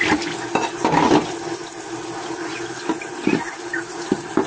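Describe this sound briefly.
Tap water running into a plastic tray in a stainless-steel sink while hands rub and turn a slab of side pork under it, with irregular wet slaps and splashes.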